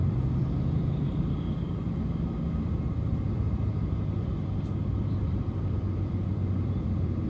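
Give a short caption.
Engine and road rumble of a moving vehicle, heard from on board: a steady low drone whose pitch wavers.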